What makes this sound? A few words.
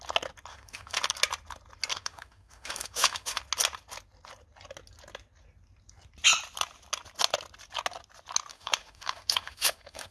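dog eating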